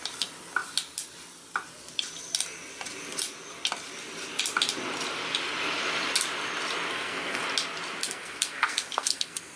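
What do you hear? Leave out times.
Tempering spices (mustard seeds, cumin seeds, black pepper, curry leaves) sizzling in hot ghee in a clay pot, stirred with a wooden spatula, with many small sharp crackles throughout.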